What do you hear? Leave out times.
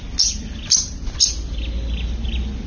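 Little spiderhunter (sogon) calling.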